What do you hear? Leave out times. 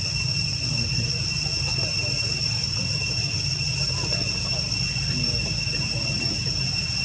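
A steady chorus of insects: an unbroken, shrill two-pitched whine, over a constant low rumble.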